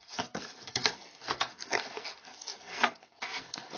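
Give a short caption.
Cardboard box flaps and plastic packaging being handled and rustled: irregular crackling, scraping and tapping, with brief pauses.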